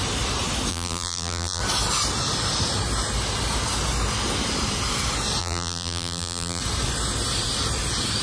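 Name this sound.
spray can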